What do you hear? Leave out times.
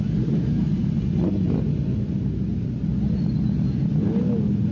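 Sport motorcycle engines idling together.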